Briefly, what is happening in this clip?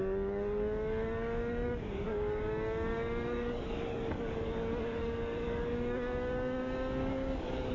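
Kawasaki Z900's inline-four engine with a full SC-Project exhaust, heard from the rider's seat under acceleration.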